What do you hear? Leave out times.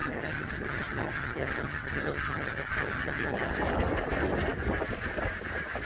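A flock of penned domestic ducks and geese calling all together in a dense, continuous clamour while being fed grain, over a steady low rumble.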